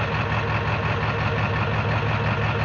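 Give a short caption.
Warm Ford 7.3 PowerStroke turbo-diesel V8 idling steadily.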